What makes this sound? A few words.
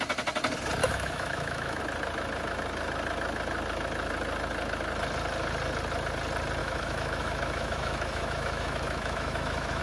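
car engine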